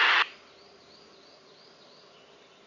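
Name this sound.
radio static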